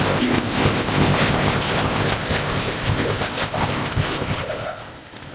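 Loud, steady rushing noise like static or wind on a microphone, spread evenly from low to high pitch, with a voice faintly buried beneath it. It drops away about four and a half seconds in.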